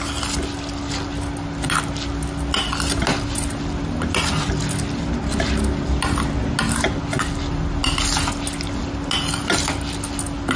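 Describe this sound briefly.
Metal spoon stirring soaked glutinous rice in a metal bowl to mix in the seasoning.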